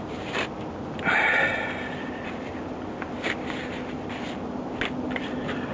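Thin disposable gloves rustling and crinkling as they are peeled off the hands and dropped, with a louder rustle about one and a half seconds in and a few light taps and crinkles after.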